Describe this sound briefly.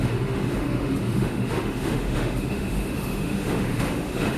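Subway train noise in an underground station.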